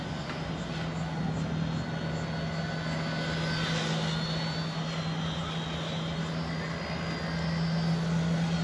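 Eachine E129 mini RC helicopter in flight: a steady buzzing hum from the rotor with a high electric motor whine that slowly rises and falls in pitch as the throttle changes.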